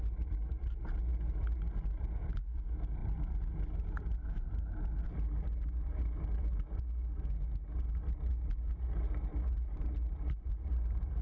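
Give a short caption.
Wind buffeting a GoPro Hero 3's microphone on a moving bicycle: a loud, steady, low rumble with road and tyre noise under it.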